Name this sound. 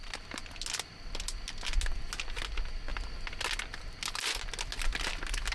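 crinkling material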